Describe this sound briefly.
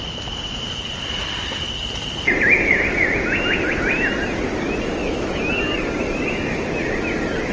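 Nature ambience of chirping animal calls: stretches of many quick, repeated chirps over a steady hiss, alternating with a steady high-pitched trill.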